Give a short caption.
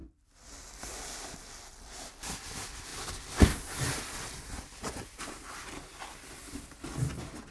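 A thin plastic protective sleeve rustling and crinkling as it is handled and pulled off a flat monitor panel. A few sharp knocks come from the panel being set down and handled.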